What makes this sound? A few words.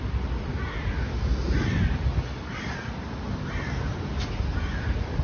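bird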